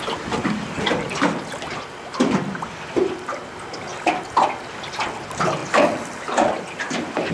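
Small waves lapping and slapping against the side of a boat hull, in irregular splashes about every half second.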